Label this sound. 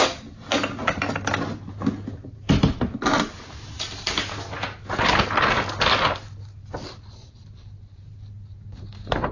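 typewriter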